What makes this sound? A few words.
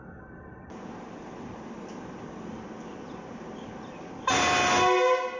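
locomotive horn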